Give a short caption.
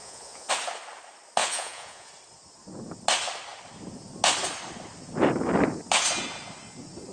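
Gunshots on a shooting range: about nine sharp reports at irregular intervals.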